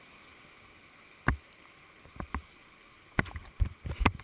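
Whitewater rapids rushing steadily around a paddle raft. Sharp knocks and thumps cut through it: one about one and a half seconds in, two more around two and a half seconds, then several in quick succession near the end.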